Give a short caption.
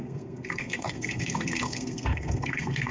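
Water dripping and splashing back into a kadai as blanched fenugreek and spinach greens are lifted out of the hot water with a spoon: faint, scattered small drips and splashes.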